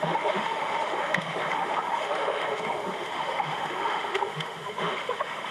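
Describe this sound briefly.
Underwater sound from a GoPro submerged on a coral reef.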